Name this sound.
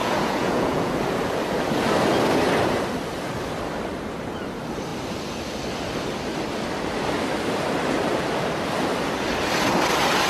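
diver bubbles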